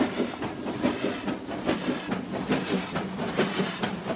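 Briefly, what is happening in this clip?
Steam locomotive hauling a freight train, its exhaust chuffing in a steady rhythm that grows louder as it approaches and passes close by.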